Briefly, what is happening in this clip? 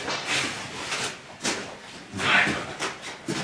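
Scattered scuffs, rustles and light knocks of someone moving about in a small concrete room.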